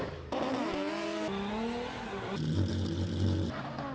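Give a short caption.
Several short clips of high-revving sports-car engines cut back to back.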